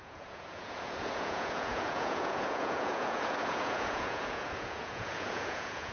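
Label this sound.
ocean wave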